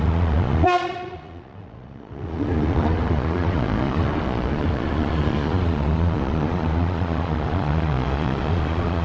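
Electric suburban train arriving at a station platform: a short horn blast about half a second in, then the steady running noise of the train's wheels and carriages as it rolls past close by.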